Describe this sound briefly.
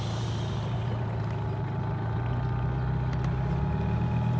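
Motorboat engine running steadily underway.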